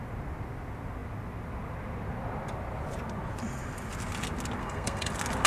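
Crinkling and crackling of small plastic packaging as a thermostat gasket bag is handled and opened. The sharp crackles start about halfway in, with one louder snap near the end, over a steady low rumble.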